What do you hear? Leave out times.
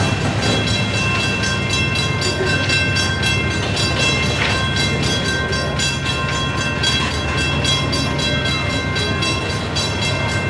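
Loaded coal gondolas rolling slowly past at a crawl on an uphill grade: a steady rumble of steel wheels on rail with a thin high-pitched ringing, and occasional clanks and knocks.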